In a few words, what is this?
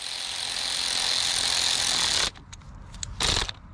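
power tool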